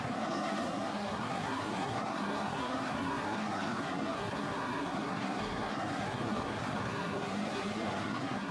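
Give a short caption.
A loud, steady engine drone runs throughout, like a motor vehicle idling.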